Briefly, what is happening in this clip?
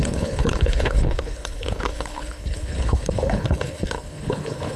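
Underwater noise of water rushing and bubbling around the camera.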